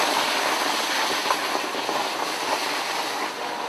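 Heavy hail falling: a dense, steady hiss and clatter of hailstones striking the road and cars, with a few sharper ticks.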